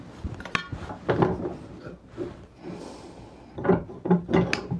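Freshly sharpened steel card scraper scraping the side grain of a wooden board held in a vise. It makes short, separate strokes with light wooden knocks, and a quick cluster of them comes near the end.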